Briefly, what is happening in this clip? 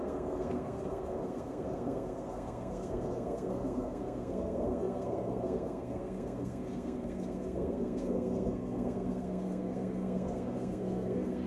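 Ambient soundscape fading in: a dense, steady rushing noise like water or distant rain.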